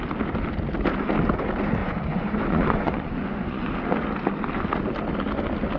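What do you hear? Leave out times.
Electric mountain bike being ridden down a rough trail: the tyres roll over the loose surface in a steady crackling rush with frequent small knocks and rattles from the bike.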